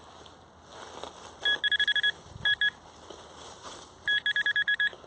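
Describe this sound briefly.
Handheld metal-detecting pinpointer sounding.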